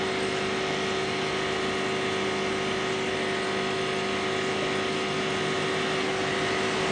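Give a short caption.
Steady hum from running aquarium equipment: a constant low tone over an even faint hiss that does not change.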